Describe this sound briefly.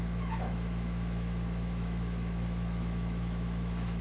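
Room tone: a steady low electrical hum in an empty room.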